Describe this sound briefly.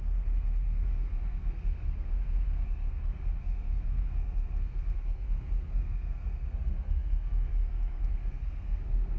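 Deep, steady rumble of ship engines as a large container ship and its escorting tug pass close by, with the level wavering constantly.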